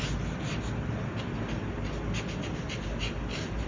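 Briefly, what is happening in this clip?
Brush pen tip stroking across paper in short, quick strokes, faint, coming in three clusters as characters are written, over a steady low background hum.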